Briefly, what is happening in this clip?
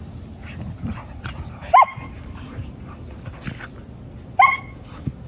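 Samoyed puppies play-fighting.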